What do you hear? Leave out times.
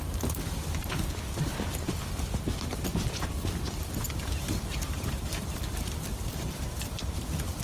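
Hooves of a flock of Zwartbles sheep walking on a muddy, stony track: faint, irregular clicks and scuffs.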